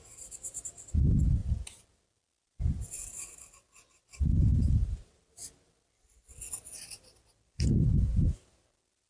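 A pencil scratching on paper in about six separate bursts of drawing strokes, each half a second to a second long, with a dull low rumble under each.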